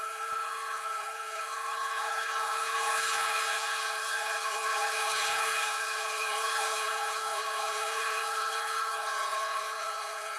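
Walk-behind lawn mower engine running steadily while cutting thick, tall grass. Its pitch dips slightly a couple of times as the engine takes the load. Two brief louder rushes of noise come about three and a half and five and a half seconds in.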